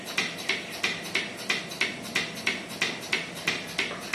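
Portable bucket milking machine running while milking a cow: the pulsator clicks in an even rhythm, about three times a second, over the steady hum of the vacuum pump.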